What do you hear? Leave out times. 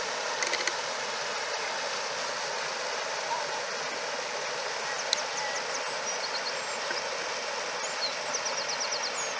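Light irregular knocks and rustles.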